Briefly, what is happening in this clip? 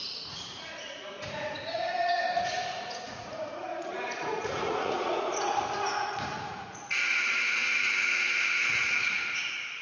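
A basketball bouncing on a gym floor as players dribble, with short high sneaker squeaks and shouting voices in a large echoing hall.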